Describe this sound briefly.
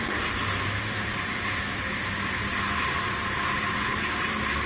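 An ATV engine running steadily while riding.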